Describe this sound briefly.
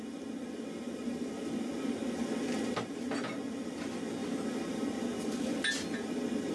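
Hand hammer striking hot steel held in tongs on an anvil, in quick bursts of blows with short pauses between, each strike ringing off the anvil, over a steady low rushing noise.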